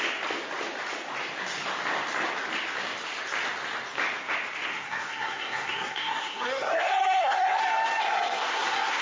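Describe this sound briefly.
A group of people applauding steadily.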